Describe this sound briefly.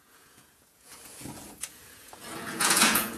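An old door being handled and pushed open, with scattered knocks and clicks.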